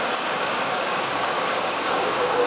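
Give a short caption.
Tunnel car wash machine running, with its rotating brushes scrubbing a car under water spray: a steady hiss of spraying water with a mechanical whir underneath.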